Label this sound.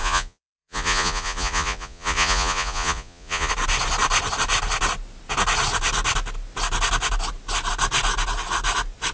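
pen writing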